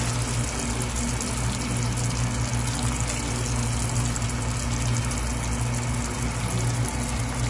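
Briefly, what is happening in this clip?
A pot of vegetable soup simmering on a stove, with a few sharp clinks of the glass lid and ladle against the pot, over a steady low hum.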